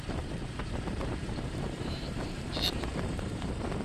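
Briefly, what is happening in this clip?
Heavy wind buffeting on the microphone of a camera carried on a moving motorbike, with motorbike engine noise underneath.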